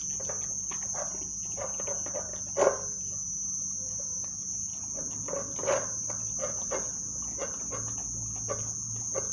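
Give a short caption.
American Pit Bull Terrier puppy eating raw food from a steel bowl: wet chewing and licking.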